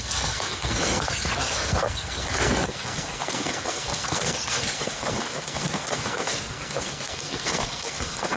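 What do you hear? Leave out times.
Footsteps of people walking through tall dry grass and brush, with a steady crackle and rustle of stalks underfoot and against clothing.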